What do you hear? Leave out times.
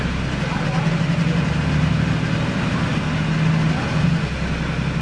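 Interior sound of a Volvo B7L bus's Volvo D7C six-cylinder diesel engine.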